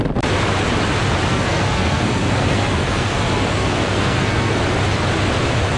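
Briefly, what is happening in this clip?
Open biplane in flight: wind rushing hard over the microphone, with the radial engine and propeller droning steadily underneath.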